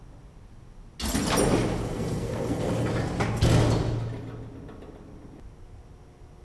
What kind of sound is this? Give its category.
Sound effects > Other mechanisms, engines, machines